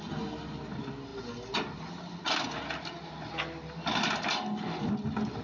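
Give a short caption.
Hitachi hydraulic excavator's diesel engine running under load as the bucket digs.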